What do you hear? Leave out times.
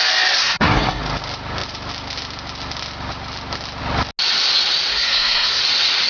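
Angle grinder grinding steel, a steady high-pitched hiss.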